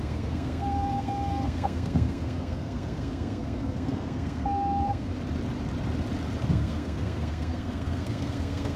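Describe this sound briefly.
Steady low rumble of a car driving through floodwater, heard from inside the cabin.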